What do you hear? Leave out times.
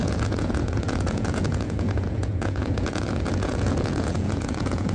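Large fireworks display going off in a rapid, dense barrage of bangs and crackles over a steady low rumble.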